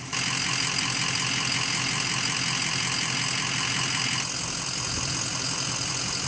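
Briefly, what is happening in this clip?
Trailer-mounted sewer hydro jetter's engine running steadily, with a hiss over it.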